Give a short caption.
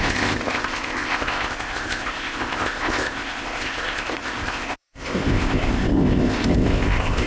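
Mountain bike riding along a dirt and gravel track: tyres rolling and crunching over the ground with small clicks and rattles, and wind noise on the microphone.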